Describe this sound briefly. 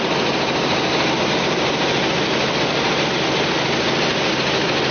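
Helicopter engine and rotor noise heard from inside the cabin in flight, a loud steady drone that does not change.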